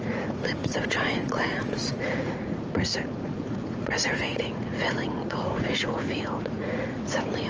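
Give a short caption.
Whispered speech: a person reading a book passage aloud in a whisper, with frequent sharp clicks throughout.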